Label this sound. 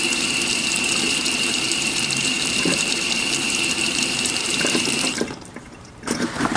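water tap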